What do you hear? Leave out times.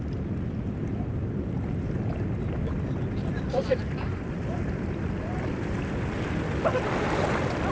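Wind buffeting the microphone over steady sea surf.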